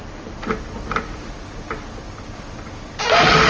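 A few faint clicks, then a cordless impact gun runs in one short burst of under a second about three seconds in, spinning off the pump's impeller nut.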